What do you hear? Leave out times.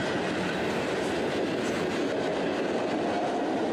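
Freight cars of a long mixed freight train rolling past at steady speed: the continuous rumble of steel wheels on rail, with clickety-clack over the rail joints.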